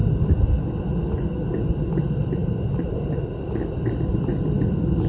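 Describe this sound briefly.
Live-steam model beam engine running, with a light, regular ticking from its moving parts over a low steady rumble.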